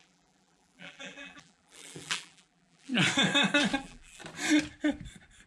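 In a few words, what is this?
human voice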